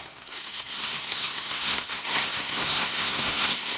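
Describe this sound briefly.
Plastic bubble wrap crinkling and crackling as it is handled and pulled off a camera lens.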